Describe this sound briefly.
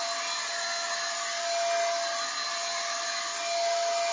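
Electric handheld paint sprayer switched on.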